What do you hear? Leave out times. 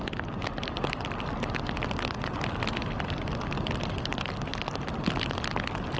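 Wind buffeting the microphone: a steady rough rush with many small crackles.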